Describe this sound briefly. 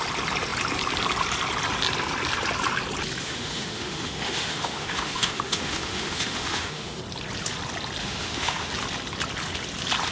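Water running from a garden hose onto soil, trickling as it pools in the furrows around the plants.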